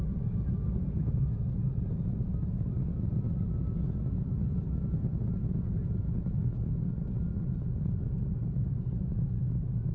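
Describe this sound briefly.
Steady low roar of an Airbus A330-200 heard from inside the passenger cabin.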